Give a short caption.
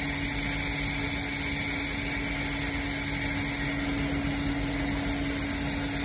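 Wire flattening machine running steadily: an even motor hum with constant high-pitched whines as the wire is drawn through the rollers and guide pulleys.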